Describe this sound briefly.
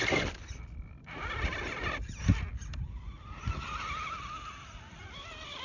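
Axial Wraith radio-controlled rock racer's electric motor and geared drivetrain whining in stop-start bursts, the pitch wavering as the throttle goes on and off. The tyres and chassis knock and scrape over rock.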